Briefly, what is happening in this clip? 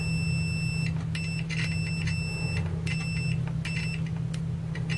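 HoldPeak HP-90EPC multimeter's continuity buzzer beeping as the probe tips are touched together. It comes in irregular short and longer high beeps with crackly clicks between them as contact makes and breaks. The crackle is static that the reviewer puts down to this price range of meter.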